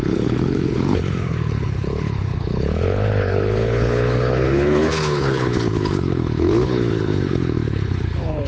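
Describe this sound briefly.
SSR pit bike's small single-cylinder four-stroke engine running steadily while it is ridden through tall grass.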